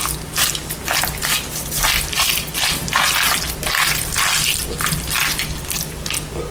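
Bare hands squeezing and tossing bomdong (Korean spring cabbage) leaves dressed in soybean-paste seasoning in a glass bowl: quiet, irregular wet crunching and rustling of the leaves, two or three squeezes a second.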